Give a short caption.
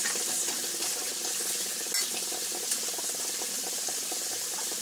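Metal spatula scraping and clinking against a metal wok while diced squash is stir-fried.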